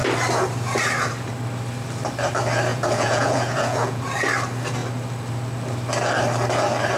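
Metal spoon stirring and scraping thick tomato masala around a metal pan, with several sharp clinks of spoon on pan, over a low steady hum.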